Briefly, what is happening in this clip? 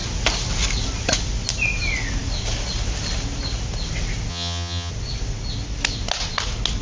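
Outdoor rural ambience.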